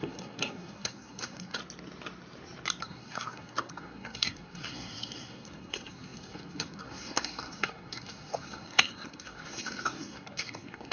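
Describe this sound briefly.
Chewing and biting as two people eat rice and meat curry with their hands, with many irregular sharp clicks throughout.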